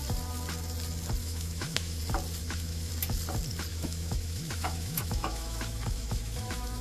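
Meat sizzling on a hot portable propane griddle, a steady frying hiss with a few sharp clicks.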